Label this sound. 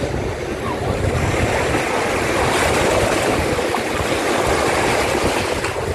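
ocean waves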